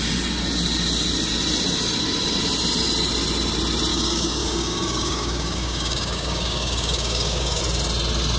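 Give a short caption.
Cessna 208 Caravan's Pratt & Whitney PT6A turboprop at taxi power: a high whine over a low propeller drone. It grows steadily louder as the aircraft taxis closer.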